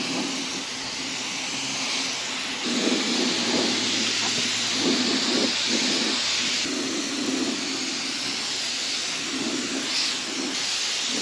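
Compressed-air gravity-feed spray gun hissing steadily as it lays a light first coat of clear over painted steel wheels, the hiss growing stronger from about two and a half seconds in and easing back a few seconds later as the gun is worked.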